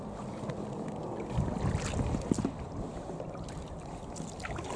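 Kayak paddles dipping and splashing in canal water as a two-person kayak is paddled along, with a run of louder paddle splashes about two seconds in.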